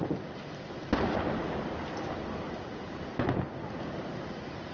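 Aerial firework shells bursting overhead: a couple of small pops just after the start, a loud bang about half a second in, another about two seconds later, and a cluster of bangs near the end, each followed by a rolling echo.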